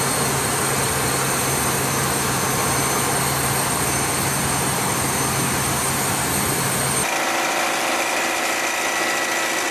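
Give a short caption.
Steady roar of turbine machinery on a jet bomber's flight line, with high-pitched whines over the roar.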